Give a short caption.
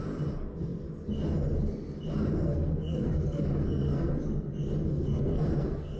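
Robot combat arena ambience: a steady low hum and rumble from the arena and the robots' drive motors as two small combat robots push against each other.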